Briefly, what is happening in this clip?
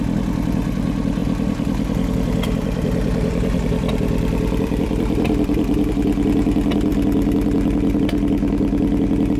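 Yamaha R1 inline-four with a Yoshimura exhaust idling steadily.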